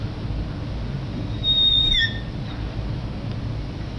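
A marker squeaking on a glass lightboard while a box is drawn: one short high squeal about halfway through that slides down in pitch, over otherwise near-silent room tone.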